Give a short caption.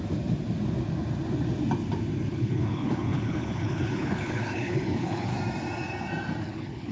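A Manchester Metrolink M5000 tram passes close by: a rising, heavy rail rumble with a high whine over it as it goes past, and a couple of sharp clicks from the wheels on the track.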